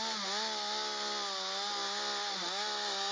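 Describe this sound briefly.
Stihl MS 250 two-stroke chainsaw with a short bar running at full throttle while cutting through a thick log.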